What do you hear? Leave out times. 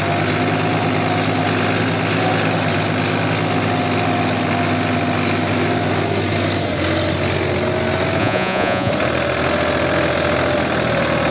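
New Holland 54C tractor's diesel engine running steadily as the tractor drives through snow.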